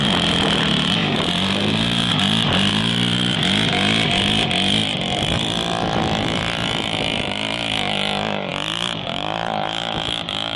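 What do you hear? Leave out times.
Honda TRX450R quad's single-cylinder four-stroke engine being ridden hard, revving up and down over and over with its pitch rising and falling.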